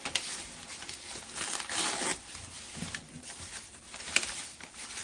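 Packing material rustling and crinkling in uneven handfuls as a shipped plant cutting is unwrapped, with a sharp click a little past halfway.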